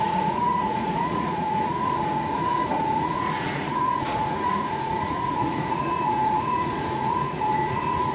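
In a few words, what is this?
crane alarm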